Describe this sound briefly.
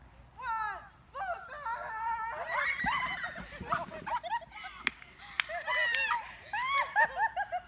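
Young people's voices shouting, squealing and laughing in rising-and-falling calls while inflatable bubble balls bump together.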